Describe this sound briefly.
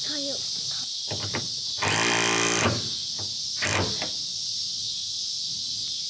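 Steady high-pitched chorus of crickets throughout.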